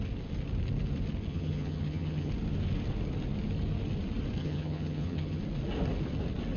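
Car driving fast on a rain-soaked road, heard from inside the cabin: a steady low rumble of tyre and road noise with rain on the windscreen.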